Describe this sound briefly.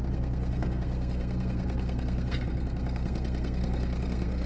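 Compact tractor engine idling steadily.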